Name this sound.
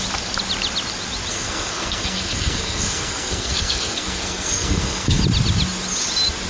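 insect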